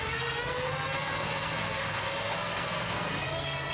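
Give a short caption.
Stuck tow truck's engine revving while its tyres spin in packed snow, making a whine that slowly slides up and down in pitch as the wheels speed up and slow. The wheels are spinning without grip and the truck is stuck.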